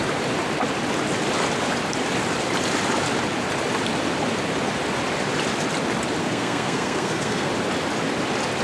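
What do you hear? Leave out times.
Steady rushing of river water, with a few faint short clicks scattered through it.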